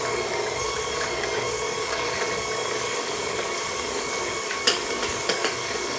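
Electric stand mixer running at a steady speed, its motor giving an even whine as it beats cake batter. A few light clicks come about four and a half to five and a half seconds in.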